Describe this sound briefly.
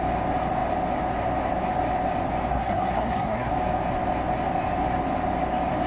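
Trotec Speedy 300 laser engraver running a raster photo engraving, its head sweeping rapidly back and forth: a steady whirring hum with a strong mid-pitched drone, unchanging throughout.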